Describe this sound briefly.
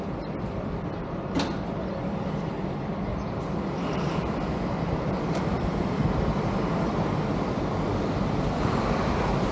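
Steady road-vehicle noise.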